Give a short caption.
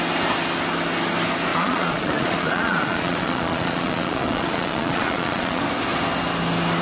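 Pressure washer running steadily, its jet of water spraying onto a mud-covered stone floor, with a constant motor hum under the hiss of the spray.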